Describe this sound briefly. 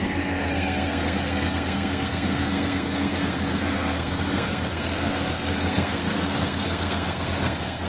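Diesel tractor engine running steadily with a low hum while the tractor works a wet, muddy paddy field with a rear implement.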